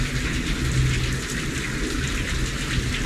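Steady pouring rain, a dense patter of drops with a low rumble underneath.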